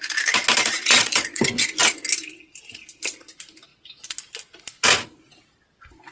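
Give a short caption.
Small plastic beads clattering and rattling as they are poured out of small plastic bags onto a plate, in several bursts with pauses between, with a few single sharp clicks.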